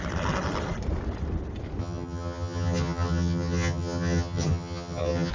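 Horses standing and shifting, with scattered hoof clops and clicks over a low steady rumble.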